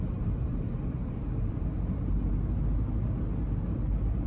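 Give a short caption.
Road noise heard from inside a moving car: a steady low rumble of tyres and engine.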